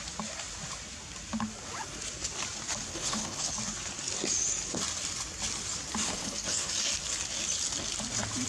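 Dry fallen leaves rustling and crackling as long-tailed macaques move over the leaf litter, with scattered sharp clicks, the two loudest about half a second apart near the middle.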